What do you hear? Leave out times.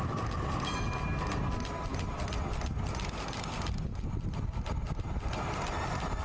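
Vintage trams rolling past close by one after another, steel wheels running over street rails.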